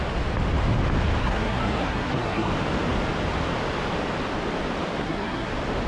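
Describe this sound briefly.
Wind buffeting the microphone in uneven low gusts, over a steady rushing noise.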